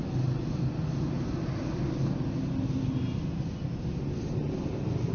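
Steady low rumble of engines in street traffic.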